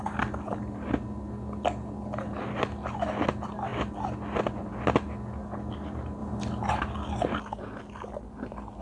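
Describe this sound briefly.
Close-up crunching of soft, snowy ice being bitten and chewed: many irregular crisp crunches over a steady low hum.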